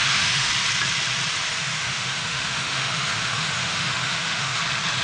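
Chopped chayote and ground meat sizzling steadily in a frying pan, cooking in their own juices and the meat's fat with no water or oil added, over a low steady hum. Near the end, a quick knock of the wooden spatula against the pan.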